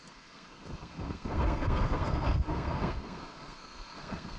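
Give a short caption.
Wind buffeting the camera microphone in irregular low rumbling gusts.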